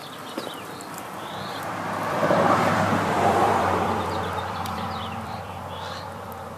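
A vehicle passing on the road, its sound swelling over a few seconds and then fading, with a steady low hum beneath. Small birds chirp briefly now and then.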